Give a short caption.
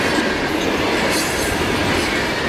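Loaded stone hopper cars rolling past close by, their wheels clacking over the rail joints.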